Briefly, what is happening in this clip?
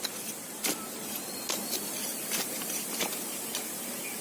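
A small curved-bladed hand digging tool strikes and scrapes into stony, gravelly soil, giving about seven sharp, separate chops with some grit rattling.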